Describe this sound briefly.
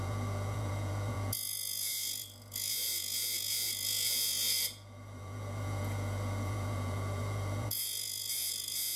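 Electric saw-blade sharpening machine switched on, its grinding-wheel motor running with a steady hum.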